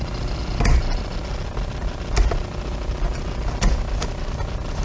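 Three sharp clicks or knocks about a second and a half apart, with a few fainter ticks between, from a screwdriver and the metal throttle body of a Yamaha FJR1300 being handled while the throttle position sensor's screws are driven.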